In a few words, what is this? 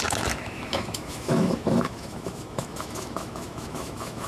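packaging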